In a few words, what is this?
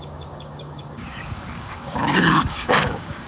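dogs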